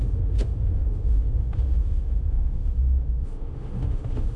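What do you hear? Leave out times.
Suzuki Jimny driving on a rough unsurfaced lane: steady low engine and road rumble with scattered light knocks and rattles.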